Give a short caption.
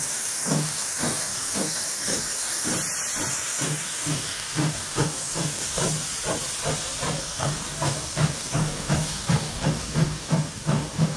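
LB&SCR E4 0-6-2 tank engine No. 473 pulling away with its train.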